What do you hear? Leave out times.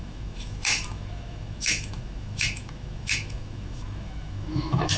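Scissors snipping through a lock of hair.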